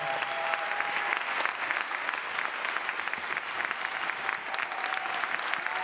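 Theatre audience applauding: a dense, steady clatter of many hands clapping.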